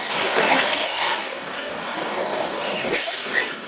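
Arrma Fireteam RC car's brushless electric motor whining as the car drives across dirt, the pitch rising and falling with the throttle, fading near the end.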